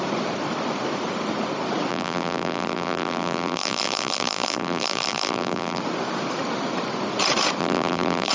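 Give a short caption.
Nikon D750 DSLR shutter firing in short bursts of continuous shooting.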